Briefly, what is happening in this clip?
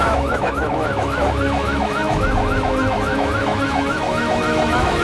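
Fire engine siren in a rapid yelp.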